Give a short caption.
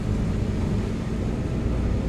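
Mitsubishi Fuso truck heard from inside its cab while driving in rain: a steady diesel engine hum under an even hiss of tyres on the wet road and rain.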